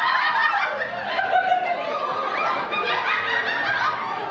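Laughter, chuckling and snickering without a break.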